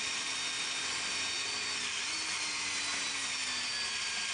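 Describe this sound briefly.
Cordless drill spinning a brake-cylinder hone inside a corroded rear drum-brake wheel cylinder, honing out the bore.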